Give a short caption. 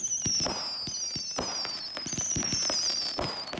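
Backyard consumer fireworks going off.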